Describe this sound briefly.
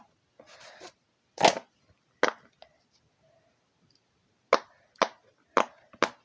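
Silicone pop-it fidget toy being pressed, its bubbles popping in short, sharp pops. A few scattered pops come first.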